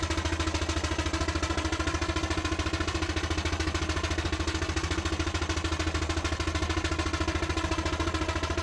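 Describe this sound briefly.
Steady, loud mechanical running noise, engine-like, with its pitch drifting slowly up and down.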